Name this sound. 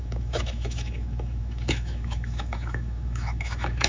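trading cards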